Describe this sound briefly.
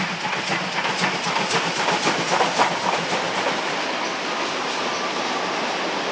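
Trains passing close by: a suburban electric train on the near track passes the steam train, with wheels clattering over rail joints.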